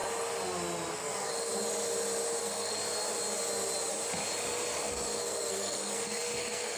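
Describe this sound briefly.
Bissell vacuum cleaner running with a steady motor whine.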